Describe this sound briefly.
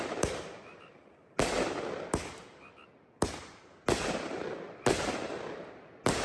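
A 500-gram consumer firework cake, the Piranha, firing shot after shot of aerial bursts.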